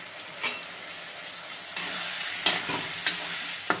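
Spiced onion-tomato masala and potatoes sizzling in oil in a metal kadai, being stir-fried (koshano) until the oil separates. From about two seconds in, a metal spatula stirs and scrapes through it, louder, with a few sharp knocks of the spatula against the pan.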